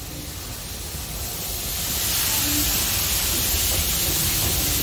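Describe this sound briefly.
Steam-hauled excursion train approaching, its noise growing louder.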